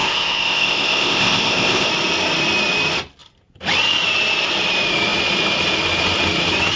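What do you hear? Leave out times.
Cordless drill boring an 18 mm spade bit into a wooden block. A couple of short trigger blips come first.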